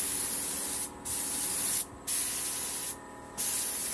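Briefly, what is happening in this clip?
Air-driven gravity-feed paint spray gun hissing in repeated bursts as the trigger is pulled and released.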